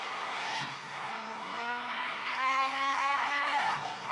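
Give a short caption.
Rally car's engine accelerating hard at high revs.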